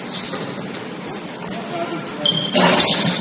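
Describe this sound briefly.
Basketball shoes squeaking on a hardwood gym floor.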